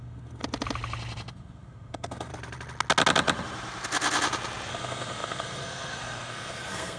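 Skateboard on concrete during a power kickflip off a hubba: rapid clattering of wheels and board, then the loudest sound, a burst of sharp cracks about three seconds in as the board lands into the bank. After that the urethane wheels roll steadily on the concrete.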